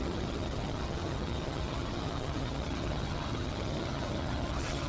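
Steady, continuous noise of the machinery and air in a guitar-body sanding and polishing shop, with a brief hiss near the end.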